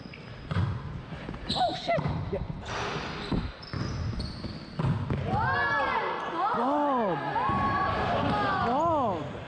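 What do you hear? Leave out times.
Volleyball being played in an echoing sports hall: several sharp smacks of hands striking the ball and the ball hitting the floor.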